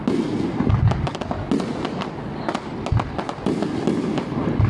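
Fireworks display going off: a dense, irregular run of sharp bangs and crackles, with deeper booms from bursting shells about a second in, around three seconds in and near the end.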